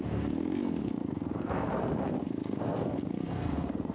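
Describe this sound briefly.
Hero Xpulse 200's single-cylinder engine riding a dirt trail.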